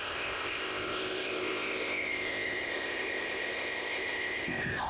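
Maruti Alto's petrol engine running at a slow idle just after starting, with diesel in the crankcase as a flush. It runs steadily with a high whine that slowly falls in pitch, and near the end the sound changes to a lower steady tone.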